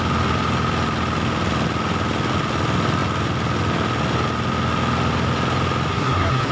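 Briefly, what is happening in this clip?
Engine-driven rice thresher running steadily while sheaves of rice are fed into its drum: a small engine's even running with a steady high-pitched whine over it.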